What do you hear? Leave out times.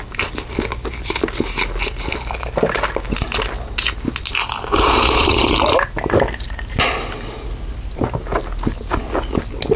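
A person biting and chewing thin-crust pizza, the crisp crust crunching in many short crunches.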